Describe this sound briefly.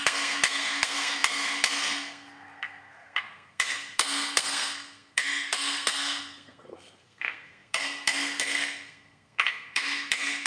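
Hammer striking a socket used as a driver to tap a brass freeze plug into a Chrysler 440 cast-iron engine block.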